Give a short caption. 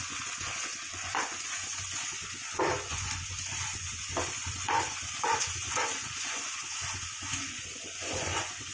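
A metal spoon stirs and breaks up crumbled idli in a kadai on the stove, over a steady sizzling hiss.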